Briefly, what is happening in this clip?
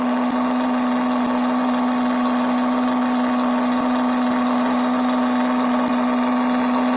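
Steady motor hum at one unchanging pitch with a stack of overtones.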